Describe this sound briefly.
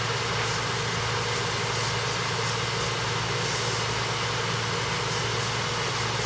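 Heavy diesel engine idling steadily, a constant low drone with no change in speed.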